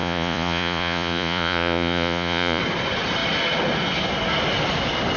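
Jet engines of a Virgin America Airbus A320-family airliner climbing out after takeoff: a steady loud rush with a high whine that slowly sinks in pitch.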